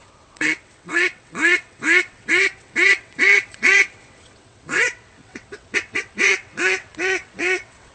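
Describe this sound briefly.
Hand-blown Ketner duck call sounding a mallard hen's quacks.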